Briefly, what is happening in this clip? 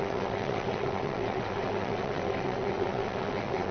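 River boat's engine running at a steady cruise: a constant drone with a held hum note, over an even rushing noise.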